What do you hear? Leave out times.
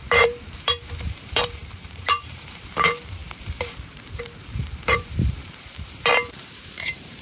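A steel cleaver knocking and scraping on a cast-iron griddle as it chops and turns a tuna and onion filling. Each knock rings briefly.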